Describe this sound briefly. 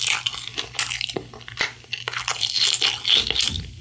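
Crunching and chewing of a fried cheese ball's crisp crust, bite after bite, in clusters of crackling.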